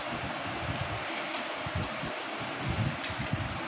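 Steady whirring noise like a fan running, with a few light metallic clicks as a carburetor is unbolted with a spanner and lifted off a motorcycle engine.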